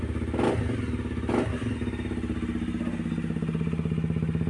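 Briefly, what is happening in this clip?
Honda CRF250's single-cylinder four-stroke engine idling through an aftermarket FMF header pipe and muffler.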